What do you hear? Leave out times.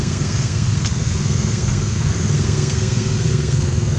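Steady low engine hum with a faint steady tone in it, and a few faint clicks.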